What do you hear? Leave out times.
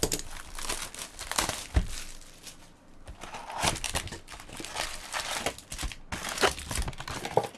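Rapid crinkling and tearing of a 2016 Topps Chrome Baseball box and its foil card packs as they are torn open and handled.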